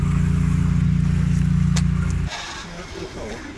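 A steady engine drone that holds one even pitch, with a single faint click about two seconds in; it cuts off abruptly about two and a half seconds in.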